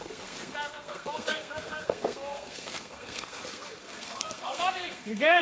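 Men shouting to each other across a forest: faint, distant calls in the first half, then one loud, close shout near the end.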